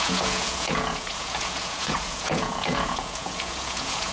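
Bracken fern and perilla seed powder being stir-fried in a wok: a soft sizzle with about five sharp clicks of wooden chopsticks and a wooden spatula against the pan.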